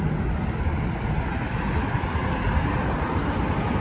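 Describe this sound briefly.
City road traffic.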